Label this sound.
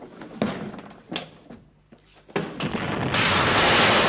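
submachine gun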